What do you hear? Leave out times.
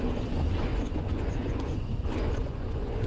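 Commencal Meta TR full-suspension mountain bike rolling fast down a dirt singletrack: a steady rumble of the tyres on the dirt and the bike rattling over bumps, with a few scattered clicks.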